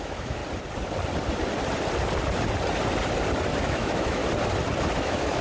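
Steady rushing of a fast mountain river over rocks, with wind gusting on the microphone as a low, flickering rumble.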